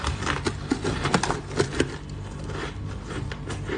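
Close-miked crunching of soft, frosty freezer ice being bitten off a block and chewed: a quick, irregular run of crisp crunches, sharpest between one and two seconds in.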